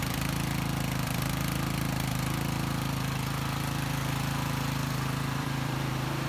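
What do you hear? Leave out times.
Cub Cadet 3X 30 HD snowblower's single-cylinder engine running steadily at full throttle just after a recoil-pull cold start at about 16 °F on full choke.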